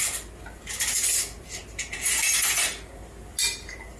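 Kitchenware being handled: several short clinks and rattles of cups, jug or utensils, the longest about halfway through and a sharp one near the end, over a low steady hum.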